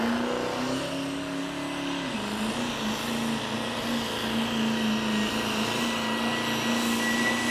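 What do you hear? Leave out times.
Turbo-diesel pickup truck at full throttle pulling a weight-transfer sled.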